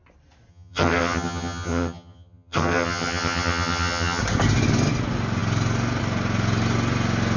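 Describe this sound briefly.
A few light clicks.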